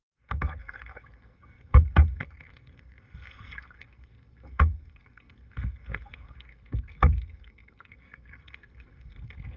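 Kayak paddling with a double-bladed paddle on a plastic hull: water splashing and dripping from the blades, broken by a handful of sharp knocks every second or two, some in quick pairs.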